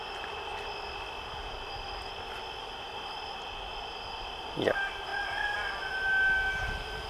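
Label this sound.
rooster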